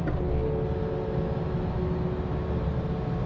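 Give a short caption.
Excavator engine running steadily under working load.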